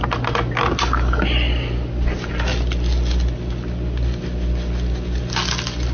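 A few sharp clicks as the plastic food processor bowl and blade are handled, then dry, crumbly ground dried beef poured from the bowl into a plastic tub, louder near the end.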